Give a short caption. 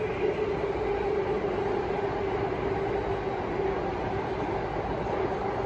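Cabin noise of an Alstom Metropolis C830 metro car running in a tunnel.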